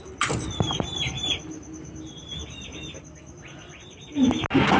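Hen pecking rice from a steel bowl, her beak tapping the metal a few times in the first second, with faint short high chirps. Near the end a loud rustling burst begins.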